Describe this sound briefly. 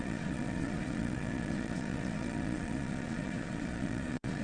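Steady mechanical drone, like an engine or machine running, with faint short high chirps now and then.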